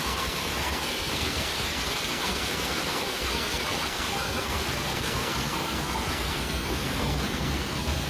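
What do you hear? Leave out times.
Thunderstorm rain and gusting wind make a steady rushing noise.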